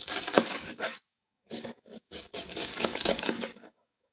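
Kitchen knife shredding a head of white cabbage: crisp crunching of the leaves under rapid cutting strokes against the board. It comes in two runs, the second starting a little over two seconds in.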